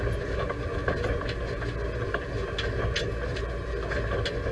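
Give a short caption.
Deutz-Fahr 5100G tractor engine running steadily at travel speed, heard from inside the cab, with occasional short knocks and rattles over the rough track.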